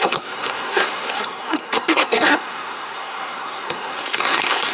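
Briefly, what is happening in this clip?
Small metal objects clinking and rattling in three bouts over a steady background hiss.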